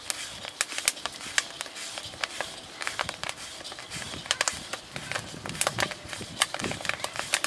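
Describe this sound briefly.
Corn roasting over an open cooking fire: dense, rapid crackling and popping that runs on without a break.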